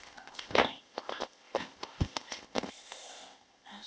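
A scattered run of light clicks and knocks, several a second between about one and three seconds in, from objects being handled close to the camera microphone.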